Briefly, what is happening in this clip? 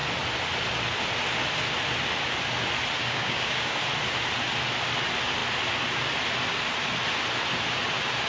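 Model trains running on the layout.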